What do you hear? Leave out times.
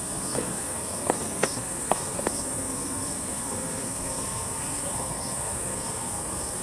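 Steady high-pitched chorus of insects in the woodland, with a few light footsteps on concrete steps.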